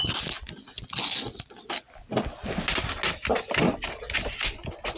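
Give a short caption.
Irregular clicks, taps and rustles of small objects being handled close to a phone.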